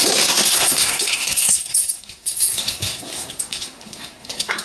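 A dog suddenly barks loudly at the window, a loud outburst lasting about two seconds. It is followed by a run of quieter clicks and knocks.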